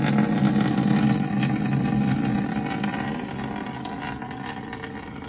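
Coolant pouring in a thin stream from the drain at the bottom of a Rolls-Royce Merlin engine's coolant pump, splashing steadily into the container below and growing gradually quieter.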